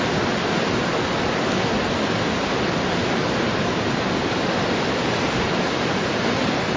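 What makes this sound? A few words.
river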